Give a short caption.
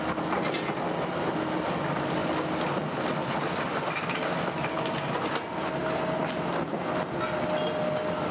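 Liebherr R 944 C crawler excavator working a rubble pile: the diesel engine and hydraulics run hard and loud while the bucket scrapes and clatters through broken brick and concrete.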